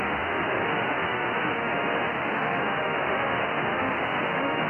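Yaesu FTdx10 shortwave receiver in lower sideband giving a steady hiss of static, narrowed by the receiver's filter, with hardly any audio from the weak broadcast station being tuned in under it.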